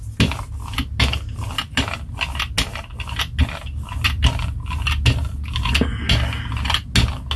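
Hand brayer rolled back and forth over tacky leftover acrylic paint on a paper journal page. It gives an irregular run of clicks and short rasping strokes, about two a second.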